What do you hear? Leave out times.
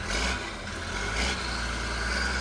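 Military truck's diesel engine running as the truck drives slowly over gravel, with a steady whine and a few sharp clunks.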